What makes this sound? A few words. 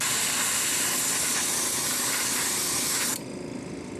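airbrush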